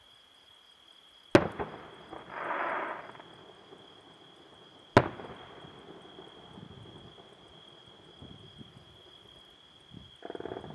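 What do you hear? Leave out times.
Aerial fireworks bursting.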